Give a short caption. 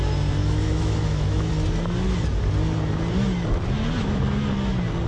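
Side-by-side UTV engine running hard while driving, its revs rising and falling over and over with the throttle, over a steady rush of driving noise.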